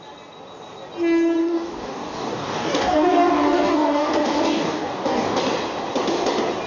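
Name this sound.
train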